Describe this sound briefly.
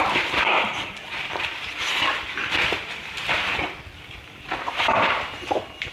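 A boxer dog attacking a sheet of bubble wrap on a tile floor.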